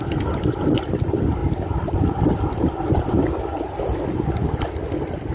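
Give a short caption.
Sea water sloshing and lapping against a concrete seawall, with wind on the microphone and small ticks and taps throughout.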